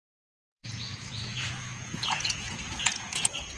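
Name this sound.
birds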